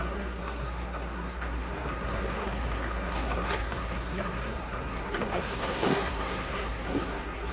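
Water gushing from a tubewell pipe into a shallow pool, with a steady low pump hum underneath and splashing as a calf and a man wade through the water, the sharpest splashes about three and a half and five and a half seconds in.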